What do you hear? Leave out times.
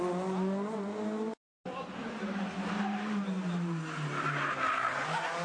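Rally cars passing one after another in short cuts, each engine note climbing and dropping as the car brakes, turns and accelerates hard away through the gears.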